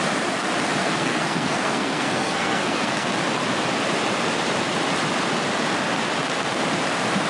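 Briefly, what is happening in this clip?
Steady rush of a swollen, muddy river in flood, an even, unbroken torrent noise.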